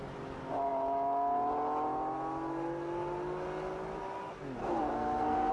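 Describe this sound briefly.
Porsche 911 Carrera 4S flat-six engine heard from inside the cabin, accelerating hard in three pulls.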